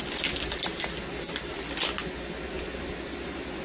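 A blind-bag wrapper being torn open and handled, giving a run of small sharp crackles and clicks in the first two seconds, then quieter handling.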